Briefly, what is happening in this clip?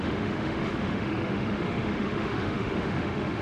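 Freight train rolling past at close range: a steady, loud rumble of wagons on the rails.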